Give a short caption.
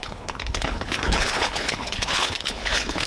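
Crinkly plastic snack bag being handled and shaken.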